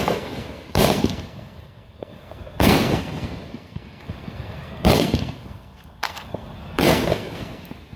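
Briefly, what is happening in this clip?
'Glitter Attack' consumer fireworks cake firing shot after shot.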